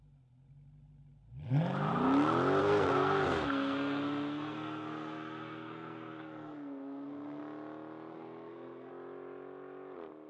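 Dodge Charger R/T Scat Pack's naturally aspirated 6.4-litre Hemi V8 idling with a low burble, then launching hard about one and a half seconds in, its revs climbing in two quick pulls. The exhaust note then carries on, fading as the car pulls away down the road, and its pitch drops suddenly near the end.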